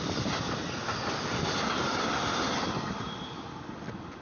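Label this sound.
freight train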